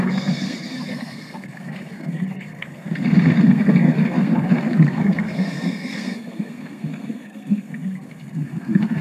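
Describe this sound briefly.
Scuba diver breathing through a regulator underwater.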